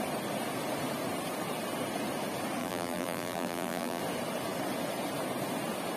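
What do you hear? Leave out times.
Steady rushing of a shallow river flowing over a rocky bed, an even noise with no breaks.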